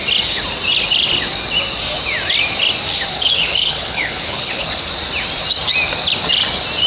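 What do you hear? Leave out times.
Morning birdsong from many birds, with quick chirps and short falling whistles throughout, over a steady high insect drone.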